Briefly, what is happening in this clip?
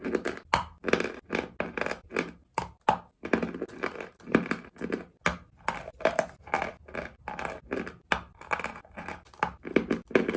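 Crunching and chewing of lumps of chalk.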